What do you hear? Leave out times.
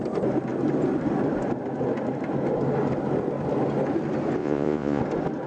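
A 5-inch gauge ride-on model Whitcomb locomotive running along its track, heard from on board as a steady, dense rumble of wheels on rail and drive, dipping briefly a couple of times.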